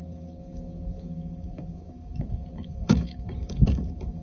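Hard knocks and clatter of gear being handled on a fishing kayak, two sharp ones about three and four seconds in, over a steady low hum.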